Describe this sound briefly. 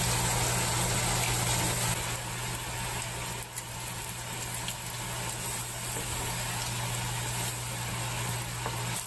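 Zucchini rounds sizzling as they fry in olive oil in a skillet, with light clicks of metal tongs against the pan as the slices are turned.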